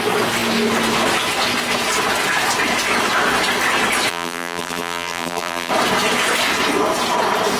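Tap water running steadily into a large stainless-steel dough-mixer bowl holding flour and water.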